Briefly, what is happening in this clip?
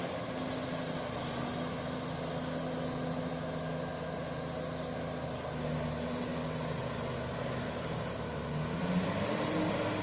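Valtra T191 tractor's diesel engine running steadily under load while it drives a rear rotary tiller through wet paddy-field mud.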